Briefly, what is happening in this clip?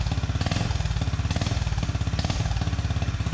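Honda CB350 RS's air-cooled single-cylinder engine idling through its stock exhaust, a throaty note.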